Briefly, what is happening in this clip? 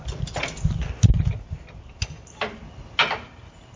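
Old hand-crank winch being wound, its ratchet clicking, as it drags a 1988 Corvette's rear suspension assembly out from under the car with metal clanks.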